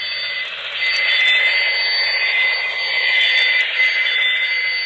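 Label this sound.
model train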